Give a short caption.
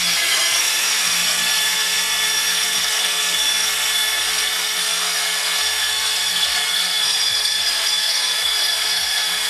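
Cordless drill with an HSS-Co twist drill bit boring into a metal flat bar, the motor whining steadily under load.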